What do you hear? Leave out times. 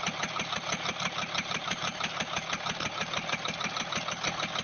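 Cummins diesel engine idling steadily on a stand, its exhaust manifold removed, so the exhaust comes straight out of the open ports in a rapid, even pulsing.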